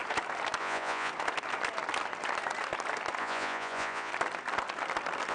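Outdoor crowd of several hundred people applauding steadily, a dense crackle of many hands clapping.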